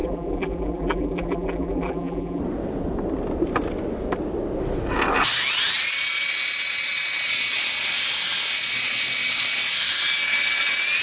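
A series of sharp, separate clicks from the power switch of a cordless Bosch angle grinder as it is worked by hand. At about five and a half seconds the sound cuts abruptly to a louder steady hiss with high tones that rise and then hold steady.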